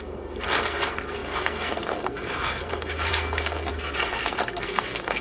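Dry soya chunks rattling out of a stainless-steel bowl and dropping into a pan of boiling water: a continuous run of quick, irregular small clinks and rattles over the bubbling of the water.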